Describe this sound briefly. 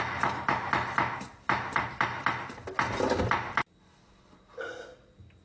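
Kitchen knife chopping a cucumber on a wooden cutting board: a few separate chops.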